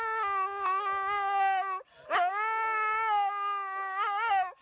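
Husky howling in long, drawn-out calls. One call breaks off about two seconds in, and a second follows at once, wavering in pitch near its end.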